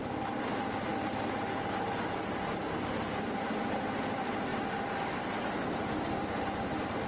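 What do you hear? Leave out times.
Coconut-husk shredder (cocopeat machine) running steadily, driven by a stationary single-cylinder diesel engine, with the rattling, grinding noise of husk being shredded.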